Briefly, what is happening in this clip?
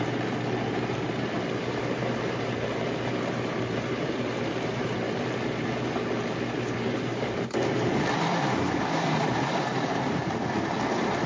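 Electric blender running at full power, grinding pineapple peel, parsley and mint leaves in liquid.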